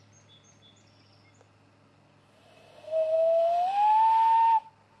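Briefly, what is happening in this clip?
Common loon wailing.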